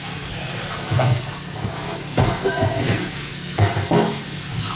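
Dishes being washed at a kitchen sink: water running from the tap while metal pots and bowls knock and clank against each other and the sink, several clanks in a cluster through the middle.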